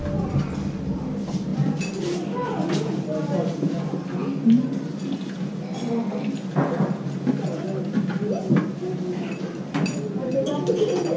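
Metal ladles and wire strainer baskets clinking against a large steel broth pot, a few separate sharp clinks over voices talking in the background.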